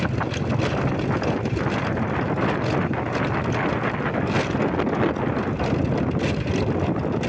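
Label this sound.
motorcycle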